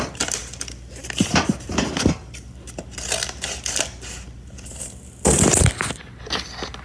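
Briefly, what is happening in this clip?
Paper and plastic packaging rustling, crinkling and tearing in irregular bursts as a packet is opened by hand.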